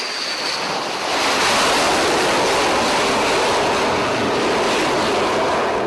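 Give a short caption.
Carrier fighter jet landing on an aircraft carrier's flight deck: a high jet-engine whine drifting down in pitch on approach.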